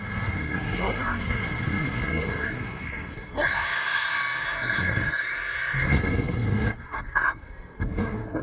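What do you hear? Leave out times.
A young girl screaming on a slingshot thrill ride.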